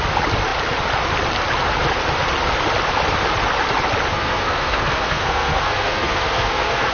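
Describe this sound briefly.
Flowing, splashing water.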